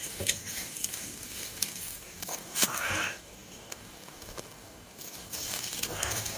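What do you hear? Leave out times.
Firewood being poked and shifted with a wooden stick in the firebox of a rusty metal stove.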